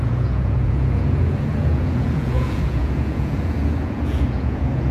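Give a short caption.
Street ambience with a steady low rumble and background voices.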